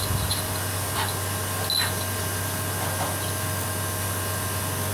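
Air-conditioner unit humming steadily, with a few faint short clicks.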